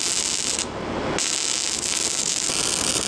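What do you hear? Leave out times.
Angle grinder cutting and grinding steel auger blades: the warped blades are being cut out and their edges ground down.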